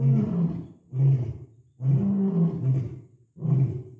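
Male lion roaring: a run of short, deep roars repeated about once a second.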